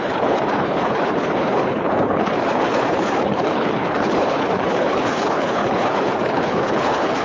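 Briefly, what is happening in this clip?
Steady wind noise buffeting the microphone aboard a moving ferry, over the boat's rushing engine and water noise.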